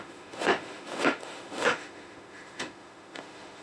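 Kitchen knife cutting down through a Napoleon cake of flaky puff-pastry layers and crumb topping. Four sharp strokes come about half a second apart, followed by two fainter ones.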